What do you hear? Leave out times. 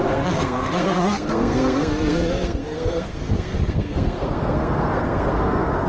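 85cc two-stroke motocross bike engine at race pace, revving up and down repeatedly through gear changes and throttle.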